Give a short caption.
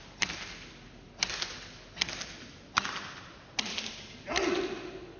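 Open-hand smacks on a karateka's bare tensed body during Sanchin shime testing.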